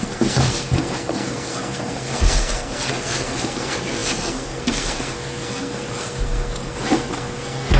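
Hands rubbing conditioner into a leather work boot and handling it, with a few soft knocks as the heavy boot is shifted about, and one louder thump near the end.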